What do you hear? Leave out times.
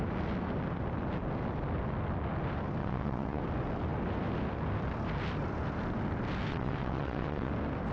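Loud, steady wind noise on a bike-mounted camera's microphone while a Honda CRF450RL dual-sport dirt bike rides along a gravel road, with the bike's engine running underneath.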